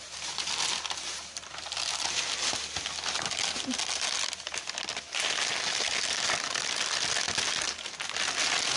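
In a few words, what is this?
plastic bag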